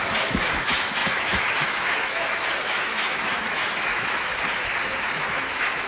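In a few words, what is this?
audience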